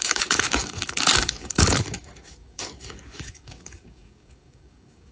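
Foil wrapper of a 15-16 Series 2 hockey card pack being torn open and crinkled: a dense crackling for about two seconds, then a few faint rustles as the cards come out, then quiet.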